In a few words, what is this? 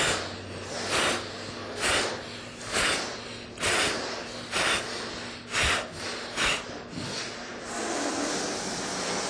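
breathing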